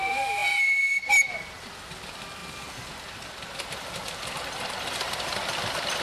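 A 7¼-inch gauge miniature steam locomotive sounds its whistle, one steady high note lasting about a second and a half, with a sharp bang near its end. Then the locomotive and its passenger carriages pass close by, a growing clatter of wheels on the rails.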